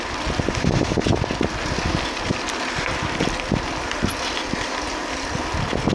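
Bicycle rolling along a paved trail: steady wind and tyre hiss on the microphone, with frequent small rattles and knocks from the bike, a cluster of louder knocks about a second in and again near six seconds.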